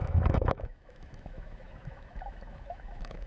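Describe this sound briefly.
Kayak paddling on open water.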